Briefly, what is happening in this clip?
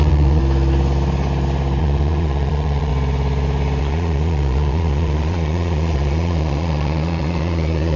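New Holland skid-steer loader's engine running steadily as the loader maneuvers and lifts a log.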